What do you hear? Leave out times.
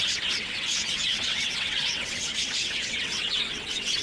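A large flock of budgerigars chattering, a dense, unbroken mass of quick high chirps and twitters from many birds at once.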